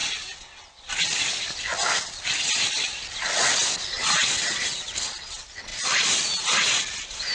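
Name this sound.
bird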